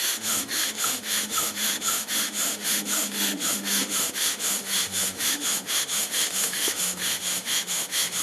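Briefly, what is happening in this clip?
Bow drill in use: the wooden spindle grinds in a notched wooden hearth board as the bow is sawed back and forth in a quick, steady rhythm.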